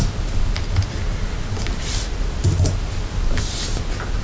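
A few faint clicks of computer controls being worked, with two short soft hisses in the second half, over a low steady hum.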